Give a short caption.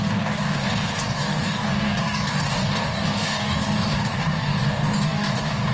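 Tractor engine running steadily under load while driving a Massey Ferguson baler in straw: a continuous mechanical drone with no pauses or changes.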